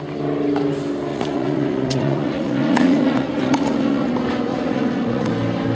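An engine runs steadily with a low hum that shifts slightly in pitch. A few sharp knocks of a tennis ball being hit and bouncing cut through it.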